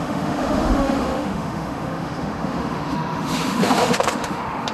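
Steady background noise, then from about three and a half seconds in a run of crackles and clicks from fingers handling the phone right against its microphone.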